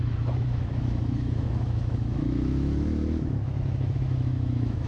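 Yamaha Raptor 125 quad's single-cylinder four-stroke engine running steadily while riding over a gravel trail. The engine note changes briefly in the middle before settling back to a steady pull.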